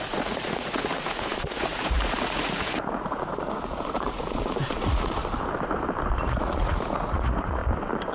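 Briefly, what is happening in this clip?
Rain falling steadily on a river's surface, a dense even hiss.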